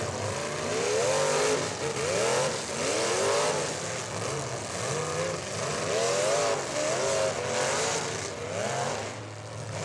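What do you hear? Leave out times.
Engines of several full-size demolition derby cars revving up and down at once, with occasional short knocks of cars striking each other.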